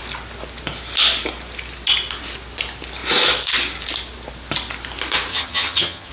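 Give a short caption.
Close-up eating of sauce-dipped snow crab legs: wet chewing and mouth sounds in irregular bursts.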